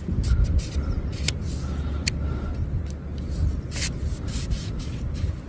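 Wind buffeting the microphone with a low rumble, with short scrapes and clicks of a baiting pole sliding through the hands as it is pushed out over the water.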